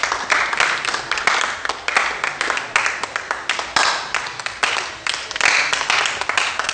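A group of people clapping their hands, many claps overlapping, with faint voices under the clapping.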